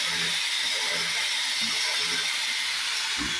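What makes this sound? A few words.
power tool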